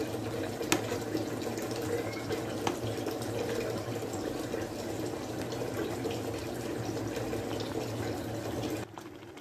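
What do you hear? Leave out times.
Chopped apples boiling in a large metal pot, a steady bubbling broken by a few clinks of a metal spoon against the pot.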